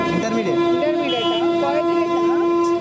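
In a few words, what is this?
horn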